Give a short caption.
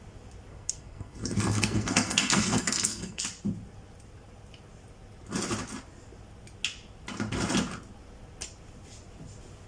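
Caramel-coated cashews clicking and rattling against each other and the bowl as a hand scoops them out, in three short bursts, the first the longest.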